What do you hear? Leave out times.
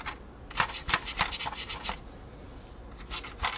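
A blending brush rubbed rapidly back and forth over the plastic surface of a scale model jet, blending oil paint into the panel lines.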